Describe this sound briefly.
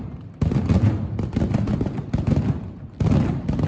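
Mascletà: a loud, dense barrage of ground-level firecracker bangs.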